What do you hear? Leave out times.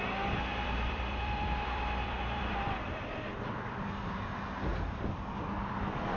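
Rollback tow truck's engine and hydraulic winch running as a pickup is pulled onto the tilted bed.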